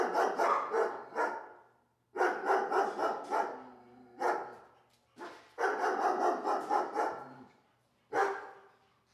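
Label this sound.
dog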